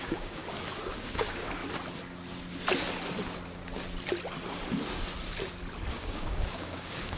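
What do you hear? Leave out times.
Small boat on a river.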